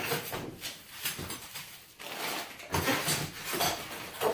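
Plastic-bagged kit parts being handled in a styrofoam packing tray: bags crinkling and parts rubbing and knocking against the foam. Quieter about a second in, then busier and louder from about three seconds in.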